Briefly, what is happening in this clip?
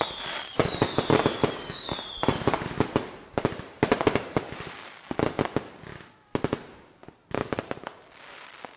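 Aerial fireworks going off in a fast barrage of bangs and crackling.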